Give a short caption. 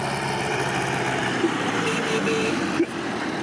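Ursus C-360 tractor's four-cylinder diesel engine running steadily as the tractor pulls a trailer past; it is smoking, which the owner puts down to the engine burning oil.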